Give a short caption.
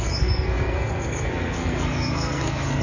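Songbirds singing in a spring woodland: short, high, downward-sliding notes repeated in quick phrases, over a low steady background rumble.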